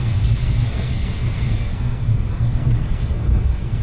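A passenger train's low, steady running rumble heard from inside the carriage as it pulls out of the station. A faint high whine sits over it for the first two seconds.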